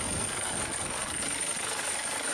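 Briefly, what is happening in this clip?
AgustaWestland AW139 twin-turboshaft helicopter hovering low overhead: steady, loud rotor and engine noise with a high whine.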